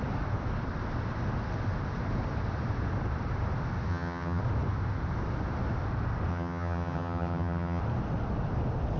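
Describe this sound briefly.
Wind buffeting a hood-mounted camera's microphone as a car drives at speed, over a steady low road rumble and tyre noise on a wet road.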